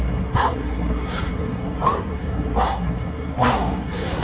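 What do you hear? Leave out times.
A man breathing hard and grunting through six-count burpees.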